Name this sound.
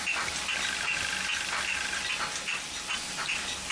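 ticking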